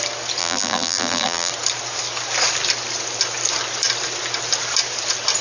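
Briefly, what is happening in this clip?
A dog licking frozen dog ice cream from its bowl: several runs of quick, rapid clicking licks.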